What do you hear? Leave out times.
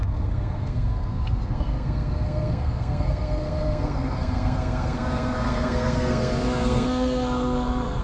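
Heng Long Atlantic RC yacht's electric motor and propeller whining as the boat runs on the water.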